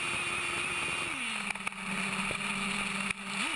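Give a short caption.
HPI Savage X 4.6 RC monster truck's small nitro engine screaming at high revs. Several times it falls back to a lower tone and is blipped before climbing again, as the throttle is let off and reapplied.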